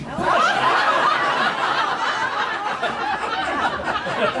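Audience laughing together, many voices at once, starting suddenly and keeping up throughout.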